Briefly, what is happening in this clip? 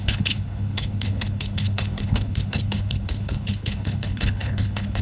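Small stencil brush stippling paint onto the filler-coated polystyrene cake slice.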